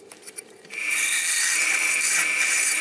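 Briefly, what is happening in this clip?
Turning tool scraping and cutting the inside of a dry maple bowl spinning on a wood lathe.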